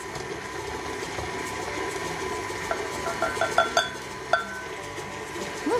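KitchenAid Artisan stand mixer running steadily, its beater creaming margarine in a stainless steel bowl as sugar is poured in. A quick run of metallic clinks comes about halfway through.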